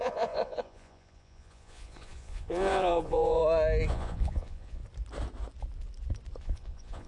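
A dog's paws running over grass and gravel, heard close up, with a run of quick light steps from about four and a half seconds in. A short laugh comes near the start, and a loud drawn-out voice call about two and a half seconds in, over a low rumble of handling.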